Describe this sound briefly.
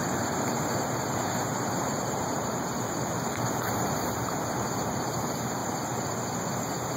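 Steady faint outdoor hiss of background noise.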